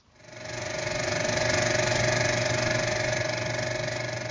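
A steady, machine-like hum with a hiss over it, fading in about half a second in and fading out near the end.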